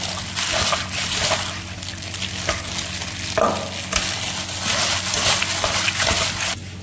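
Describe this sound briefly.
Pork pieces being mixed by a gloved hand in marinade in a metal bowl: a steady run of wet squishing and small clicks.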